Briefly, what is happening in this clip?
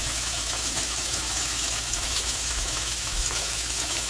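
Pink salmon fillets searing in olive oil in a skillet: a steady sizzle with scattered pops and crackles.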